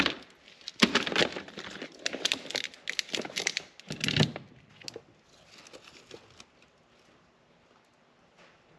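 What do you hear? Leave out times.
Handling noise on a workbench: cables and plastic being moved about, crinkling and rustling with small clicks and knocks, in irregular spells with short quiet gaps.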